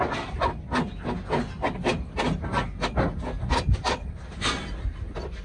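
Carpentry on timber beam formwork: a quick run of short strokes on wood, about three a second, some louder than others.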